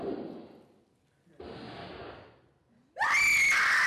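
Two stage gunshots about a second and a half apart, each a sudden bang with a short ringing tail in the hall, then a loud, high-pitched scream that starts near the end.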